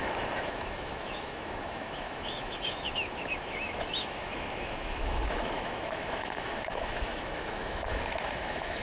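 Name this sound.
footsteps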